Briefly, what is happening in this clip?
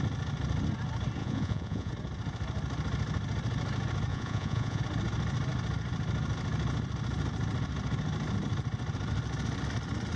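KTM 450 EXC single-cylinder four-stroke dirt bike engine idling steadily.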